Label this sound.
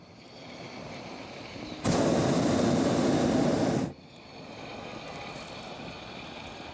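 balloon burner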